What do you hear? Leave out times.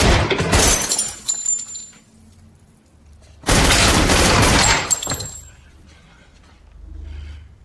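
Heavy, sustained gunfire.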